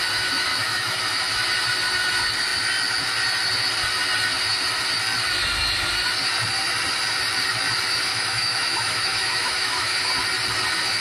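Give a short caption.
Small electric mini food chopper running steadily with a high motor whine as its blade purees roasted eggplant, tahini and lemon into a dip.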